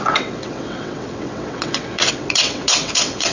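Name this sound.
carving knife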